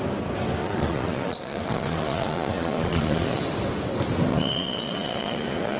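Basketball game sounds on a hardwood court: several short high sneaker squeaks and a basketball bouncing, over the steady din of the hall.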